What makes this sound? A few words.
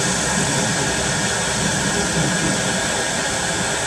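leaf blower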